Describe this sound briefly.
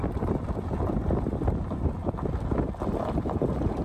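Wind buffeting the microphone: a loud, steady, irregular rushing with its weight in the low end.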